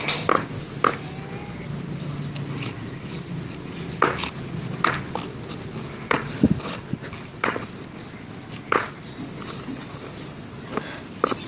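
Oversized women's high-heeled pumps clacking on concrete as a toddler clomps about in them: sharp single clicks at uneven gaps, about nine in all.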